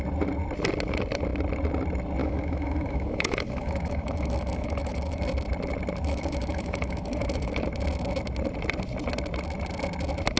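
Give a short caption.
Riding noise from a mountain bike on a road, picked up by a camera mounted on the bike.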